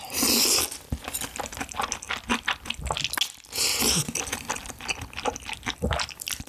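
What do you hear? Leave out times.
Close-miked eating sounds: wet chewing, smacking and mouth clicks of chewy rice cakes (tteok) and ramen noodles in spicy sauce.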